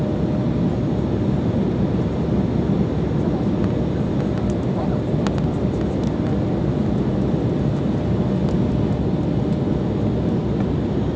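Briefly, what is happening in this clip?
Jet airliner cabin noise heard from a seat by the wing: a steady, low rush of engine and airflow noise while the plane descends toward landing.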